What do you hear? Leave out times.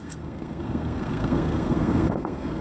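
Fireworks shells bursting in sharp bangs.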